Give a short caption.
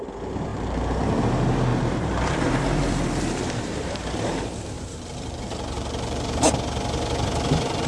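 Car engine running at idle, a steady low rumble.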